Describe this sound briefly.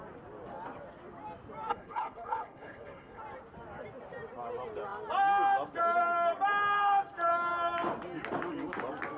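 Distant voices and chatter around an outdoor soccer field.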